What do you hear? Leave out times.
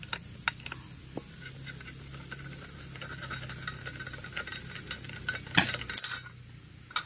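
Metal clicks and knocks of tools and parts as a steel brush cutter blade is unbolted and taken off the cutter head.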